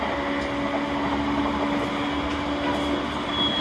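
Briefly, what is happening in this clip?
Running sound of an E231-1000 series electric train with renewed traction equipment: a steady rumble of the train under way, with the traction motors' whine climbing slowly in pitch as it gathers speed.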